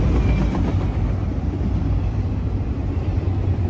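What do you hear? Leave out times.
Freight train of autorack cars rolling past close by.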